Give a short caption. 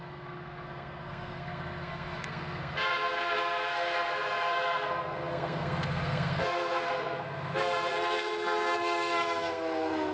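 Freight train's diesel locomotive air horn sounding a series of blasts, long, long, short, long, the usual grade-crossing signal.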